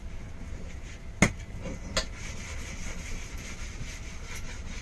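A metal wok being handled on a clay stove: two sharp, light knocks, about one and a half and two seconds in, over a quiet background.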